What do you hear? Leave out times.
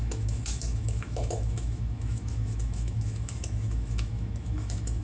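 Shaving brush working shaving-cream lather over a day-and-a-half stubble: faint, irregular crackling and clicking, over a steady low hum.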